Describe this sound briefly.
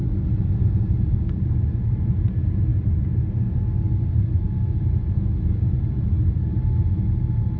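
The GE90-115B turbofan engines of a Boeing 777-300ER, heard inside the cabin beside the wing at takeoff and initial climb thrust: a loud, steady, deep rumble with a faint steady whine above it.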